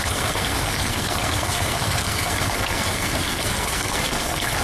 Lone Wolf Trail, Ballwin, Missouri, USA - Lone Wolf Stream
Stream cascading down hill across Lone Wolf Trail in Castlewood State Park.
Missouri, United States, 13 April 2021, 19:35